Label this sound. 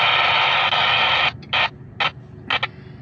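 radio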